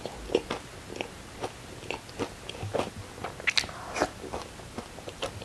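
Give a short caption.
Crisp crackers being bitten and chewed.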